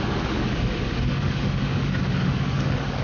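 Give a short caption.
Heavy diesel machinery running steadily as an excavator's grab lifts a boat hull off a trailer.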